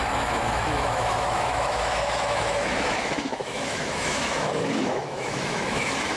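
First Great Western High Speed Train (Class 43 HST) running through the station at speed close by. A heavy low rumble comes first, then the rush of the passing coaches with rhythmic wheel beats in the second half.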